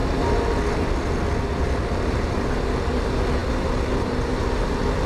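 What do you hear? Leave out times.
BMW G310GS single-cylinder motorcycle being ridden at a steady pace: continuous engine drone mixed with road and wind rumble, with no change in speed.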